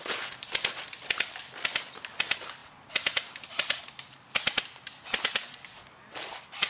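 Crosman Pulse R76 electric airsoft rifle firing in short strings of rapid sharp clicks, about eight strings with brief pauses between them.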